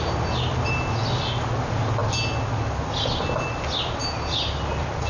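Small birds chirping again and again in short, falling high notes, some with brief held whistles, over a low steady hum. There are a couple of faint clicks.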